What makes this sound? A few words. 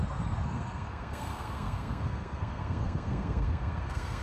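bus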